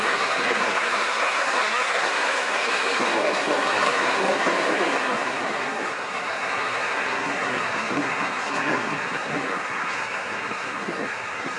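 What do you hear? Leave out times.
Diesel engine of a 1986 Ford D84 military wing de-icer truck running steadily.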